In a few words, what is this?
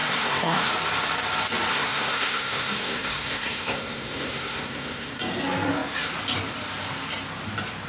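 sizzling water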